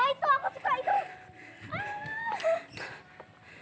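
People talking, words unclear, with one drawn-out high-pitched voice sound about two seconds in.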